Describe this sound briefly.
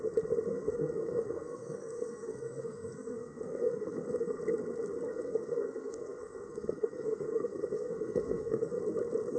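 Underwater sound heard through a camera housing: a scuba diver's regulator and the rush of exhaled bubbles. There is a steady hiss and hum.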